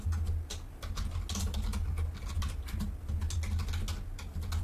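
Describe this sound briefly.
Typing on a computer keyboard.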